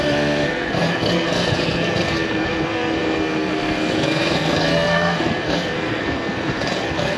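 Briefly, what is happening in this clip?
Two-stroke Kawasaki Ninja motorcycle engine running under way.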